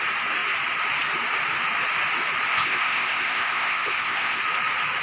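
Steady rainfall, an even hiss that holds at one level, with a faint steady tone underneath and a couple of light ticks.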